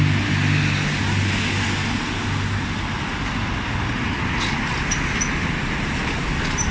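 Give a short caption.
City street traffic: cars and scooters passing, with a steady low engine rumble and tyre noise.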